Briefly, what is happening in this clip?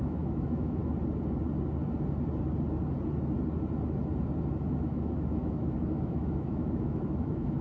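Steady low rumble of a Southwest Airlines Boeing 737's jet engines and rushing air, heard inside the passenger cabin.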